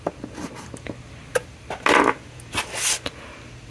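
Metal and glass dip pens being set down on a tabletop: scattered light clicks and taps, with a short, louder rustle about two seconds in and a fainter one about a second later.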